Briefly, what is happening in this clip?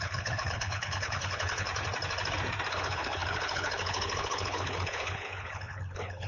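Tractor diesel engine running steadily with a fast, even beat.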